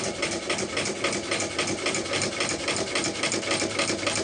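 A shoe repairer's sewing machine running steadily, the needle stitching at a fast, even beat.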